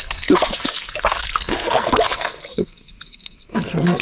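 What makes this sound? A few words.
water splashing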